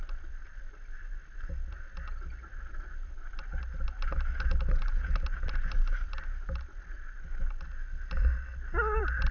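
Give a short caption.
Downhill mountain bike ridden fast over rock and heath: wind rumble on the helmet-mounted camera's microphone, with a steady rattle and clicks of the bike's chain and parts over the bumps.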